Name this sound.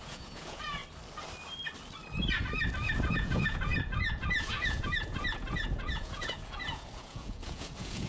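bird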